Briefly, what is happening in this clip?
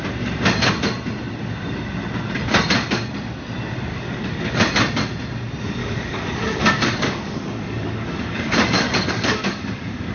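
Empty double-stack intermodal well cars of a Union Pacific freight train rolling past.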